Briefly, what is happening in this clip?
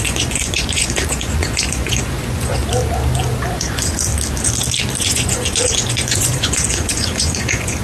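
Cat eating a piece of liverwurst.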